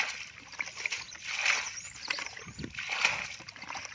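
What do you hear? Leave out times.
Muddy water being bailed out of a shallow pool with a plastic bucket.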